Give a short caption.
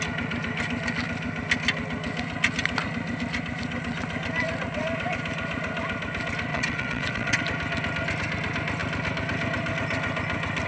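Single-cylinder diesel engine of a two-wheel walking tractor running with a steady, fast thumping beat.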